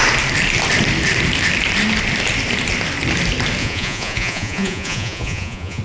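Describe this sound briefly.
Audience applauding.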